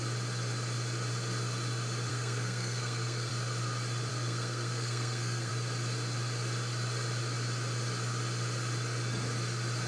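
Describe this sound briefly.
Steady electrical hum of an HFI 3 kW induction heating system running during a soldering heat.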